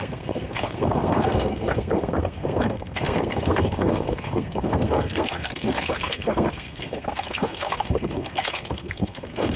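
Footsteps and rustling close to the microphone: a steady run of irregular scuffs and crackles over a low rumble.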